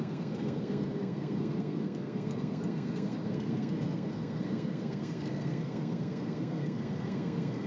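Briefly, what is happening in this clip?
Airliner heard from the cockpit on its landing rollout: a steady roar of engines and runway noise.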